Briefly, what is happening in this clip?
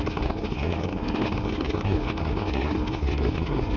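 Wind rushing over the microphone of a bicycle-mounted camera, with tyre and road rumble from riding on a tarmac lane: a steady, deep noise.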